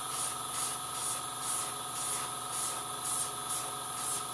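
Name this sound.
airbrush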